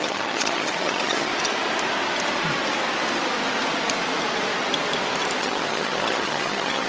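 Steady, even outdoor background hiss with a few faint clicks scattered through it.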